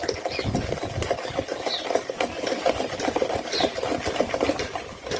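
Wooden spoon beating margarine and sugar in a bowl: a rapid, steady run of soft knocks and scrapes as the mixture is creamed until smooth.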